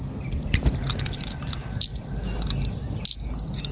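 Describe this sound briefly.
Small hard round beads clicking against one another and against the mussel shell as they are picked out and piled in a palm.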